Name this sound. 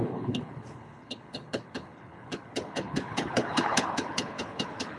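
ratchet wrench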